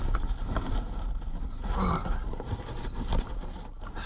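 Steady low rumble of wind and handling noise on the microphone, with scattered knocks and rustles. A faint voice is heard briefly about two seconds in.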